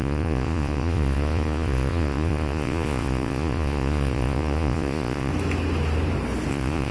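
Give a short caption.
Giken Silent Piler sheet-pile press-in machine and its diesel hydraulic power unit running with a steady, low engine drone.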